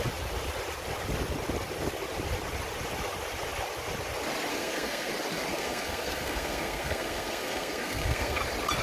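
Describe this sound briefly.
Shallow river rushing over a rocky bed.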